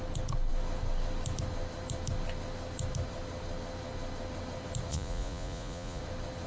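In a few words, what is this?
computer mouse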